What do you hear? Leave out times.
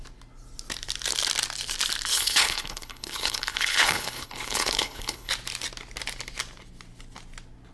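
Light card handling clicks.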